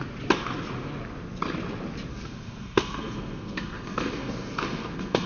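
Tennis rally: sharp racket strikes on the ball about once a second, alternately louder and softer as the two players trade shots.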